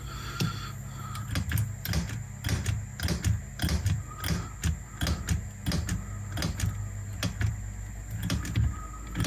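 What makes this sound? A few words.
solenoid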